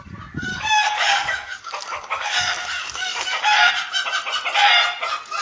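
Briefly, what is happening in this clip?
Chicken clucking and cackling.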